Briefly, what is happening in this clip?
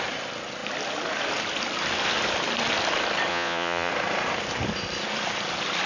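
Steady seaside ambience of small waves washing on a pebble shore, with the low hum of a distant boat engine and faint voices.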